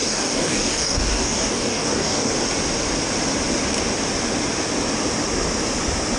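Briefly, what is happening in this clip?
Steady rushing of a small waterfall spilling into a shallow rocky stream.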